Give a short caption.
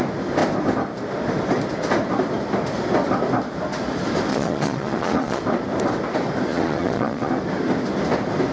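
Steam locomotive running along the line, heard from on board the engine: a loud, steady running noise with the wheels clicking over the rail joints.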